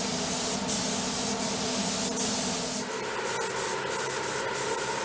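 Compressed-air paint spray gun with a gravity-feed cup hissing steadily as it sprays coating onto an aircraft panel, with a few brief dips in the hiss.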